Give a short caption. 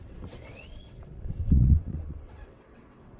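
Hotel room door with a keycard lock being unlocked and pushed open.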